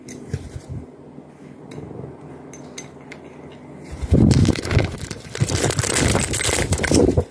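Phone handling noise: loud scraping and rustling of the microphone rubbing against fabric or fingers, starting about halfway in and lasting some three seconds, with a few faint clicks before it.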